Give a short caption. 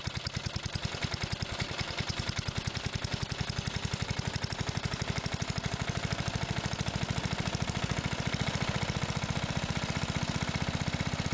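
1966 Briggs and Stratton 3.5 hp single-cylinder lawn mower engine on a wind-up spring starter: a few clicks, a rising whirr as the engine turns over.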